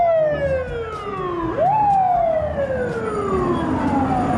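Fire truck siren winding down in pitch, revved quickly back up about two seconds in, then falling slowly again.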